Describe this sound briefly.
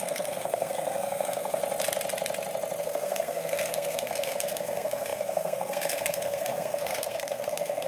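Wilesco vertical-boiler model steam engine running steadily under steam, its cylinder and flywheel making a fast, even clatter over a steady hum.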